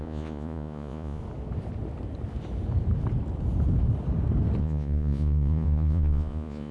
Zabrušany, Česká republika - odkaliště elektrárny Ledvice
voda s popílkem teče z dlouhých potrubí a odtéka do jezera